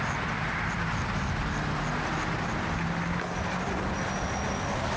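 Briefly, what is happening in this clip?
Skateboard wheels rolling on pavement, a steady continuous rumble, with one sharp clack late on.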